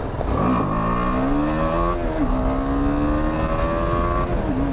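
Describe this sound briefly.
Motorcycle engine pulling away and accelerating through the gears.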